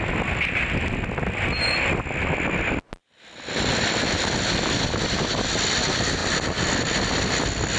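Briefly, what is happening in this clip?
Wind rushing over the microphone of a moving motor scooter, mixed with the scooter's engine and road noise.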